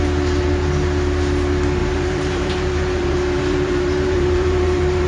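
Bathroom extractor fan running with a steady hum and a constant mid-pitched tone.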